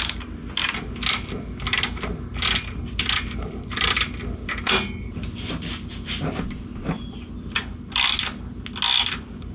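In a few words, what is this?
ratchet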